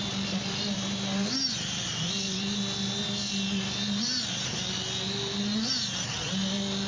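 Small petrol engine of a concrete poker vibrator running steadily at high speed, its pitch briefly rising and falling every second or two as the poker works the fresh concrete.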